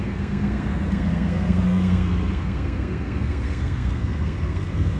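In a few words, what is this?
vehicle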